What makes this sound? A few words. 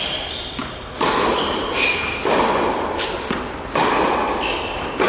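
tennis ball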